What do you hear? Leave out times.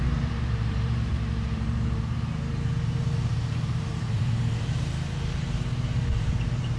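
Small lawnmower engine running steadily, its pitch shifting slightly now and then.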